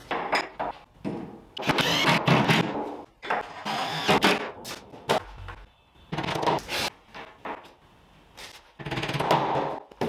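Knocks, thumps and scraping from a tall IKEA flat-pack cabinet being tipped upright and shifted on cardboard over a tile floor, in several irregular bursts with sharp knocks between them.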